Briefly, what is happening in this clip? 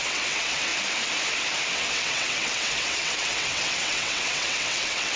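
Steady rain falling, an even hiss.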